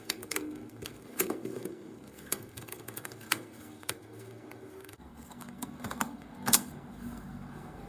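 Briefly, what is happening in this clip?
Irregular plastic clicks and taps from a Dell Latitude D620 laptop's case being handled as its hinge cover above the keyboard is pried off.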